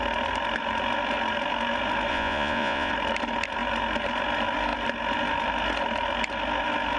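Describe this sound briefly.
Enduro motorcycle engine running at a fairly steady pitch while riding a rough trail, heard up close from a bike-mounted camera, with a few sharp knocks from bumps.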